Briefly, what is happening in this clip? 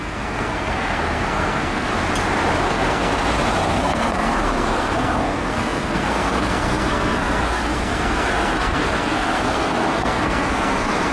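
Road traffic noise, vehicles passing one after another so the hiss of tyres and engines swells and fades, over a low rumble.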